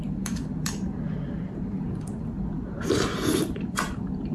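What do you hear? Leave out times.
Shellfish shells being handled.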